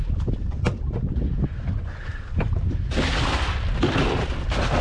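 Wind rumbling steadily over the microphone on an open boat, with a few sharp knocks at a fish cooler, then from about three seconds in a loud rustling crunch of ice and the plastic ice bag as the fish is packed into the cooler.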